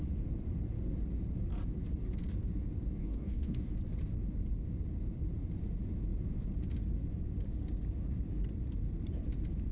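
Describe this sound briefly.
Steady low rumble of a jet airliner cabin in flight on its descent to land: engine and airflow noise heard from a window seat, with a few faint ticks and rattles.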